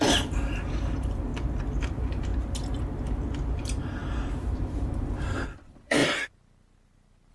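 A woman coughing hard twice in quick succession, food caught in her throat, then a low steady room hum and one more short cough about five and a half seconds in, after which the sound cuts off completely.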